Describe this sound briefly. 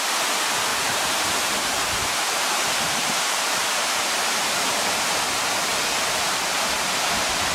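Waterfall pouring down a rock cleft into a pool, a steady, loud rush of falling water that holds unbroken throughout.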